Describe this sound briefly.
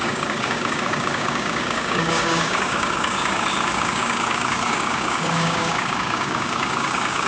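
Heavy truck's diesel engine idling.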